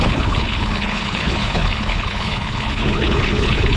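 Studded bicycle tyre rolling over lake ice, a steady gritty hiss of the studs on the ice, with wind rumbling on the microphone.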